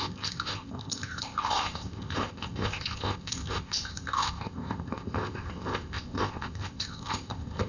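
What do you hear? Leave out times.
Close-up eating sounds: a person chewing, biting and gnawing meat off boiled beef neck bones and ribs, with many small wet clicks and crunches.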